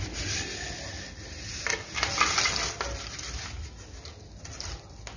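Fried curry leaves rustling and sizzling in a little oil in a metal kadai as the pan is tilted and the leaves are tipped out onto a plate. The sound is loudest about two seconds in and fades near the end. It is the light crackle of leaves fried crisp.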